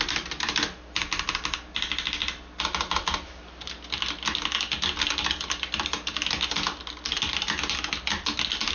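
Typing test on a Roccat Vulcan 121 Aimo low-profile mechanical keyboard with linear Titan Red switches: rapid runs of keystrokes broken by brief pauses.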